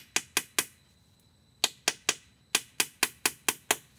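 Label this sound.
saw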